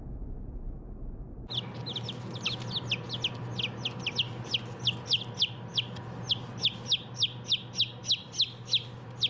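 Baby chicks cheeping: rapid, loud, high peeps, each falling in pitch, about three a second, starting suddenly about two seconds in. A steady low hum runs underneath.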